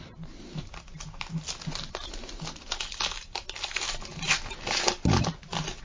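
Foil wrapper of a basketball trading card pack crinkling as it is torn open by gloved hands, with a louder rustle a little after five seconds in.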